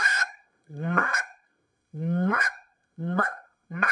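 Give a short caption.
Lodge Creek Calls "Mayhem" goose call blown by hand in a calling demo: a few long, loud separate notes first.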